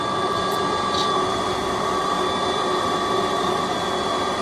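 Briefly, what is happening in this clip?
CNC lathe cutting grooves into a spinning metal bar: a steady machine hum and whine from the spindle and the cut.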